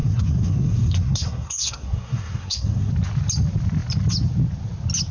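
Macaques giving short, high-pitched squeaks, about a dozen scattered through, one with a rising-then-falling glide about one and a half seconds in. Under them runs a steady low rumble of wind on the microphone.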